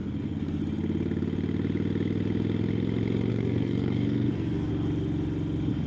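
Harley-Davidson Sportster 1200 Nightster's air-cooled V-twin running under way, heard from the saddle, getting gradually louder and then dropping back suddenly about four and a half seconds in.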